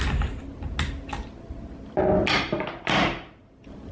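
Socket ratchet wrench turning the air rifle's valve fitting loose, with a few sharp clicks and then two louder sounds that start suddenly and fade, about two and three seconds in.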